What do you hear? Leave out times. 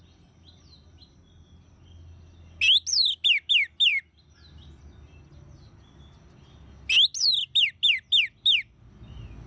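Orange-headed thrush (anis merah) giving its ngeban call, loud and close.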